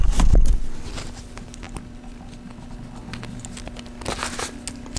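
Handling noise with thumps in the first second, then light scattered clicks and rustling as small nuts and bolts are picked off a sheet of paper. A faint steady hum runs underneath.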